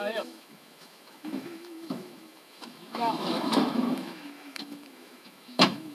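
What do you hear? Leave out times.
Several sharp knocks from work on a wooden cabin.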